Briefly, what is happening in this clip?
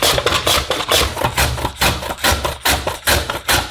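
Raw potato pushed back and forth across a julienne mandoline blade.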